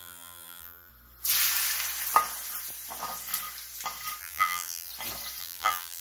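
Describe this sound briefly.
Kitchen cooking sounds.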